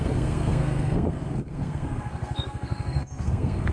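Motorcycle engine of a tricycle, heard from the sidecar as it rides along. It runs with a steady hum for about the first second, then drops to a lower, pulsing chug as it slows.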